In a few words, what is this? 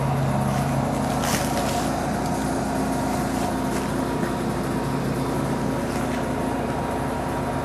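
engine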